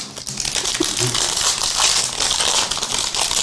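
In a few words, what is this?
foil wrapper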